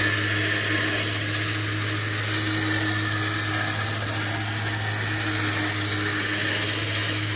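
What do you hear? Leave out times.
Badland electric winch running steadily, its motor and gear train whining as it reels in cable under load while dragging an old Allis-Chalmers tractor.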